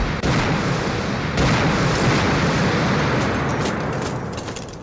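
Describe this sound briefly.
A time bomb exploding in a canvas-covered army truck.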